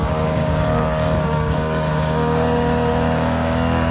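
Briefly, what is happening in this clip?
Backpack brush cutter's small petrol engine running at high revs while its 45 cm blade cuts through tall cogon grass.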